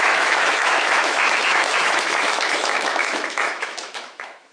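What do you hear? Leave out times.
Audience applauding.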